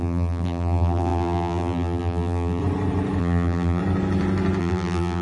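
A boat's engine running with a steady low drone. About half a second in, a steady pitched tone joins it and cuts off suddenly near the end.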